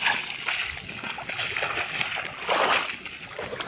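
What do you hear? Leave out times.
Footsteps splashing irregularly through shallow water and wet grass.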